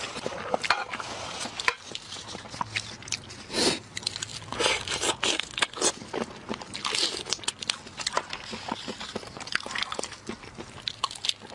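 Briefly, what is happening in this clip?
Close-miked eating: irregular crisp crunches and cracks with chewing as shell-on shrimp are bitten and their shells peeled.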